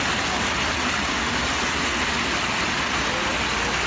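Steady rush of a fountain jet splashing back onto rock and into a pool.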